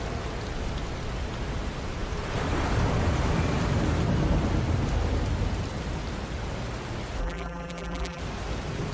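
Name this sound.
rain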